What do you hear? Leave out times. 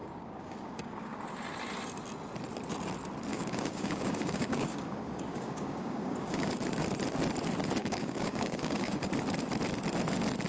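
Riding noise of a bicycle rolling along city streets: a loud steady rumble of road and wind noise with many small knocks and rattles throughout.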